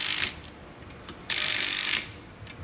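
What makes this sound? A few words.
impact wrench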